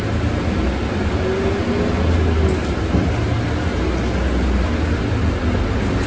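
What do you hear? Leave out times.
Route bus running, heard from inside: a steady engine drone with road noise.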